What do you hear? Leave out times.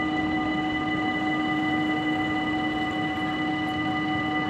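Dutch level-crossing warning bells ringing steadily and without a break, several bells sounding together on fixed pitches: the crossing is closed and a train is due.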